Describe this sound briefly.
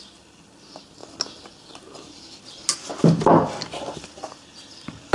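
Hands working a plastic pull-cord handle and pliers while threading a recoil-starter cord: scattered clicks and knocks.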